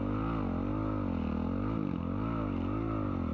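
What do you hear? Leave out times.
Dirt bike engine running while being ridden.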